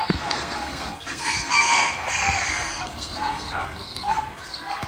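A rooster crows, loudest about two seconds in, with chickens clucking around it.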